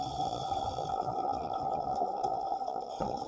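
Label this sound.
scuba bubbles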